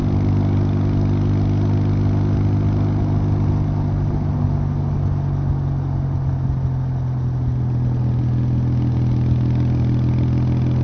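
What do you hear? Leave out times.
Kawasaki W800's air-cooled parallel-twin engine through its stock exhaust, running steadily at cruising speed under the rider.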